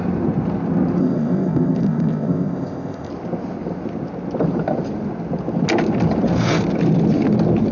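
Car driving slowly on a snow-covered street, heard inside the cabin: a steady low engine and tyre rumble that eases off about three and a half seconds in and grows louder again, with a few sharp knocks and crunches about four and a half to six and a half seconds in.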